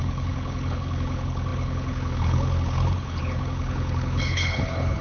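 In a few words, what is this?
engine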